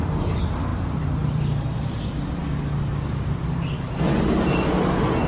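An engine idling with a steady low hum. About four seconds in, a louder rushing noise starts suddenly and carries on.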